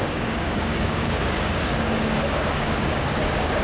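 Steady street noise with a faint low engine hum from an idling car, under a constant rumble of wind on the microphone.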